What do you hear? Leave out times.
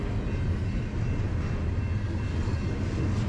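Double-stack intermodal freight train rolling steadily past, its wheels rumbling and clacking over the rail joints.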